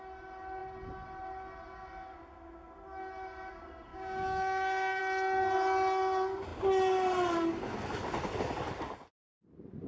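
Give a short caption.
Electric passenger locomotive's air horn blowing a long single-pitched blast, with a short break, as the train approaches. The horn drops in pitch as the locomotive passes, giving way to the rush and rumble of coaches going by, which cuts off suddenly.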